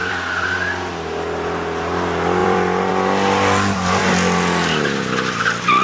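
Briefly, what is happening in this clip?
Fiat 126p rally car's small two-cylinder air-cooled engine revving hard, its pitch climbing and dropping again and again as the car accelerates, shifts and slows through a tight course. Brief tyre squeal now and then.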